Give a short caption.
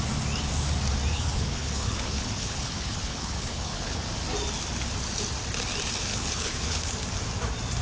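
Open wood fire crackling with scattered sharp pops over a steady low rumble.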